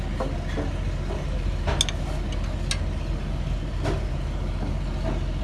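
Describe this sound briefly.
Steady low rumble of an idling engine.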